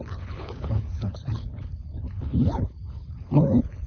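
Two short, low vocal sounds about a second apart in the second half, the loudest things here.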